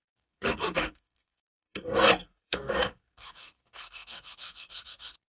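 Rust being rubbed off the steel blade of an antique hand sickle by hand: four short bouts of scratchy strokes, then a quick run of about six strokes a second that stops sharply.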